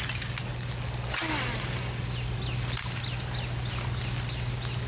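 A few sharp clicks and knocks, the loudest about one and a half seconds in with a short ringing tail, over a steady low hum. Faint short chirps come after it.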